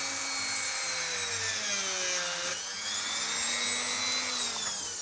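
Handheld rotary tool spinning a small drill bit, boring hook-eye holes into a painted wooden lure body. Its whine is steady, dips in pitch and climbs again about two and a half seconds in, then fades near the end.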